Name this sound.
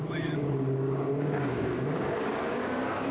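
car engine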